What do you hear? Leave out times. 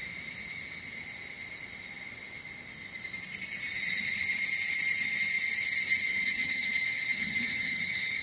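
Higurashi evening cicadas (Tanna japonensis) singing: ringing, high calls that swell and fade in waves.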